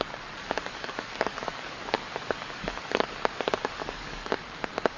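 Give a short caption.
Rain falling, with many large drops hitting a surface as sharp, irregular taps.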